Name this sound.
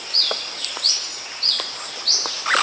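bird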